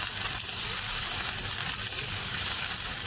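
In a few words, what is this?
frying pan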